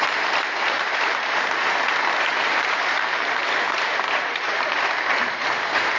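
A large crowd clapping: dense, steady applause that holds at an even level.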